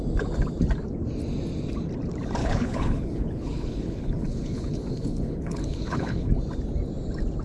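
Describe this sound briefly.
Wind buffeting the microphone in a steady low rumble.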